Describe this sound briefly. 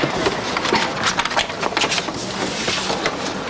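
Crinkling and rustling of a plastic wrapper as a roll of soft cast padding is opened and handled, with many small crackles.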